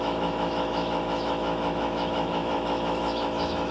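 A motor running steadily with an even, unchanging hum.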